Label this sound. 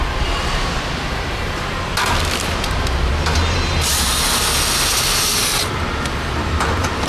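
drill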